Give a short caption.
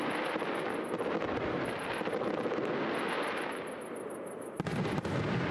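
Fireworks display: aerial shells bursting.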